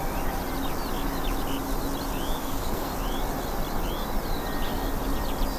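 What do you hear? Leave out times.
Outdoor ambience with a steady low rumble and dense high chirping from small animals.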